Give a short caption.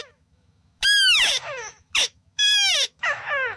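White-browed crake calling.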